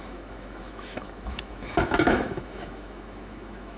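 A stainless steel mixer jar knocking a few times in quick succession about two seconds in, after a couple of small clicks, as it is handled over ceramic mugs while the last of the blended apple juice is poured.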